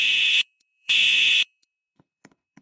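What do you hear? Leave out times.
Fire alarm sounding loud, high-pitched beeps in the temporal-three evacuation pattern.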